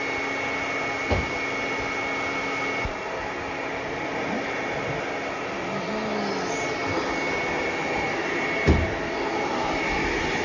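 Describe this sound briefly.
Steady whirring noise like a blower or vacuum.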